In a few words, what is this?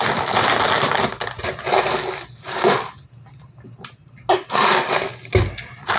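chip bag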